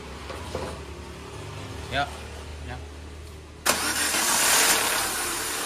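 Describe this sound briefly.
Peugeot 207 petrol engine started for the first time after a head gasket replacement.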